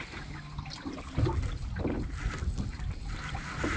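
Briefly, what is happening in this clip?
Wind buffeting the microphone and waves slapping against a small fishing boat's hull, swelling and easing in gusts, with a few sharp knocks.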